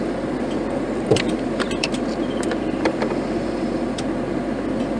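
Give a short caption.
Car engine idling steadily, heard from inside the cabin.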